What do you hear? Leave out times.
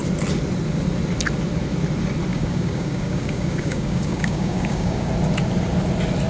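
Steady low mechanical hum, with a few light clicks of chopsticks and dishes.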